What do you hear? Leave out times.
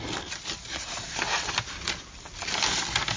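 Light rustling and scattered small ticks of a kraft-paper envelope being handled while the twine tied round it is unwound.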